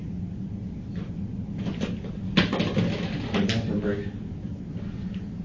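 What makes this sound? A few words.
plastic bottle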